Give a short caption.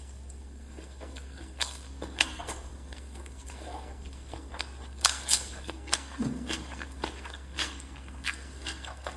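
Close-miked eating of dal and rice: chewing with many small clicks and a few sharp, loud snaps.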